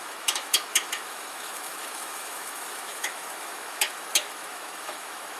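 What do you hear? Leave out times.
Metal tongs clicking against the grate of a kettle grill as boudin burgers are turned: sharp, irregular clicks, some in quick clusters, over a steady sizzle.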